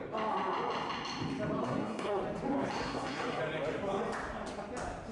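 Several people talking at once, with a few light knocks and clicks of equipment.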